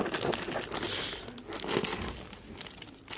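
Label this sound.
plastic pouch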